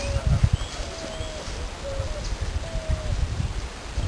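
Wind rumbling on the microphone of a handheld camera, with a bird giving about five short, faint whistled notes.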